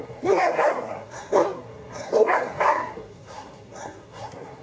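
Dogs barking: about five loud barks in the first three seconds, then quieter barking.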